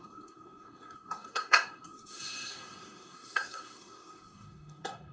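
Small non-stick frying pan knocking against a plate as a cooked crepe is turned out of it: a few sharp clacks, the loudest about one and a half seconds in, with a short hiss just after and another knock about a second before the end.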